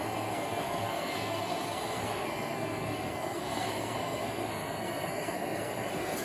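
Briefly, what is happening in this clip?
Gas blowtorch running steadily, heating a steel cutting tool to bright orange in a firebrick hearth for hardening.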